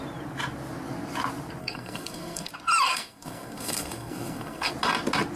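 Small metal clicks and scrapes from a brass compression nut being handled and fitted onto a copper pipe joint, with a louder squeaky scrape about halfway through.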